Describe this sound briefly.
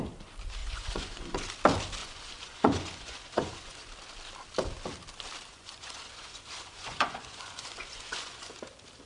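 Irregular taps, clicks and knocks of hand work on a cabin's wooden wall strips.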